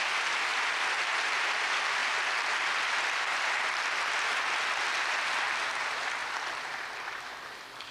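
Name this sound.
applause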